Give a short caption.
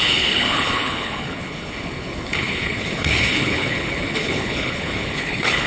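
Badminton rackets striking a shuttlecock during rallies.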